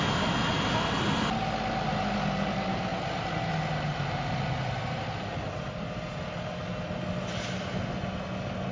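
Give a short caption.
Fendt 720 Vario tractor running under load while pulling a Väderstad Tempo V8 precision seed drill, with a steady hiss over the engine.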